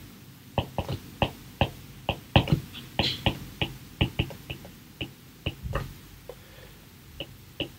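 Stylus tip tapping and clicking on a tablet's glass screen during handwriting: faint, irregular clicks about three a second, pausing briefly near the end.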